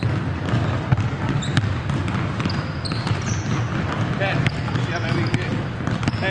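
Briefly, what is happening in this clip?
Basketballs bouncing on a gym's hardwood floor, with indistinct voices in the background.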